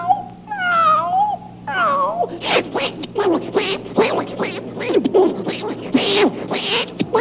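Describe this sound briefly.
A human imitator's voice doing a cat fight: a few drawn-out meows sliding up and down in pitch.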